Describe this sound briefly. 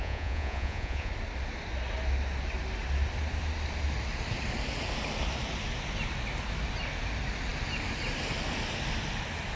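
Hooded crow calling.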